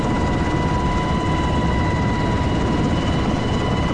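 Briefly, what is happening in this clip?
Military helicopter heard from inside its cabin with the side door open: loud, steady rotor and engine noise with a constant high whine.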